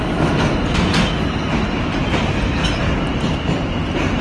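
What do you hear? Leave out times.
2005 Alstom-built R160A subway car running through a tunnel: a steady, loud rumble of wheels on rail with a faint high whine.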